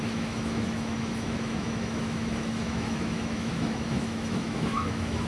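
An R46 New York City subway car running, heard from inside the car: a steady rumble of wheels and running gear with a constant low hum.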